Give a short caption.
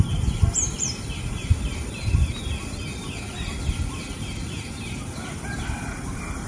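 Outdoor ambience of small birds chirping repeatedly over a steady low rumble.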